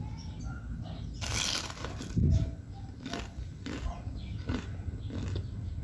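A short crisp crunch of a fried lumpia wrapper breaking, followed about half a second later by a single dull thump, the loudest sound here. A few faint clicks follow.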